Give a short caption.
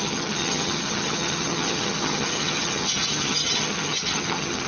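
JCB backhoe loader's diesel engine running steadily while the backhoe arm digs.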